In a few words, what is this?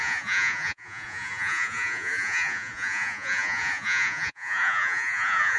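crow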